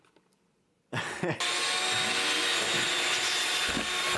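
An electric air blower switches on suddenly about a second in and runs with a steady hiss and whine.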